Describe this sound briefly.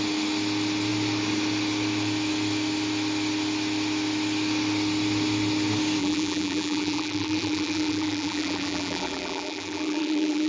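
Pressure washer running steadily, its wand spraying water against house siding with a constant hiss over the pump's steady hum.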